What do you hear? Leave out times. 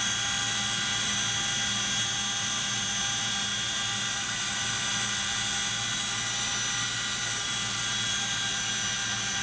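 Cabin noise inside a Boeing CH-47 Chinook tandem-rotor helicopter in flight: a loud, steady drone of engines and rotors with several high, steady whining tones over it.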